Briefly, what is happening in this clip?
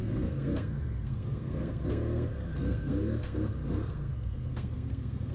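ATV engines revving up and easing off over and over as the quads are ridden through mud and along a dirt trail, with scattered sharp knocks.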